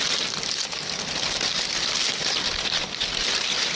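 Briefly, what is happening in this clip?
Tropical forest ambience.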